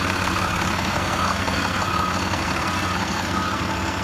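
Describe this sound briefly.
2008 International IC CE school bus diesel engine idling.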